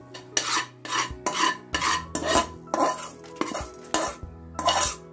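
Steel slotted spoon scraping dry-roasted seeds and dried red chillies around a nonstick kadai in quick repeated strokes, about two to three a second, as the roasted spices are scraped out of the pan.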